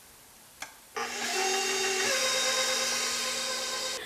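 Electric stand mixer switched on at speed two about a second in, its motor running with a steady whine while it mixes cookie dough; the pitch shifts once a little over a second after it starts.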